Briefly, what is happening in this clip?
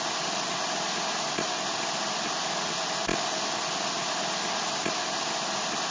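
Loud, steady harsh noise like heavy static.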